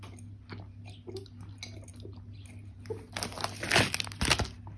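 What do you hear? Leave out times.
A toddler chewing Keogh's sweet chilli potato crisps.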